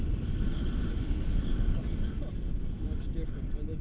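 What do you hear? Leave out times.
Wind from a paraglider's flight rushing over a selfie-stick action camera's microphone: a loud, steady low rumble.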